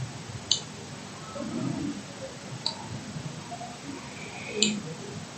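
Four faint, sharp clicks of a computer mouse, spaced one to two seconds apart, over quiet room tone.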